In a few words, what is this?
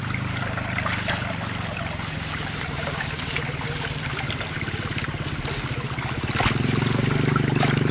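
small engine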